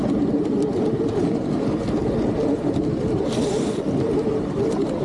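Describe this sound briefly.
Dog sled runners gliding over a packed snow trail, with wind rushing on the microphone, as a steady low noise.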